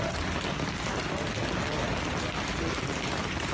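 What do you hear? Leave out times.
Steady rain falling, mixed with the crackle of a small wood fire.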